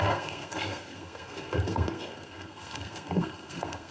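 Knocks and clicks of papers and objects being handled close to a desk microphone at a lectern: a sharp loud knock just after the start, then a few softer knocks spread through the rest.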